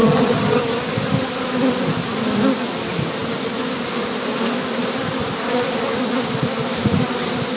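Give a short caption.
A swarm of African honey bees buzzing, a steady many-bee hum with brief louder swells now and then.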